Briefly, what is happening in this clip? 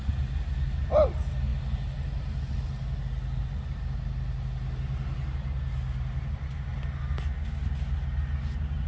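Steady low outdoor rumble, like distant traffic or wind on the microphone.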